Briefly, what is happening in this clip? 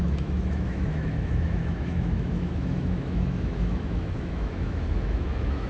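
Steady low rumble of urban outdoor ambience, with a faint hum running through it.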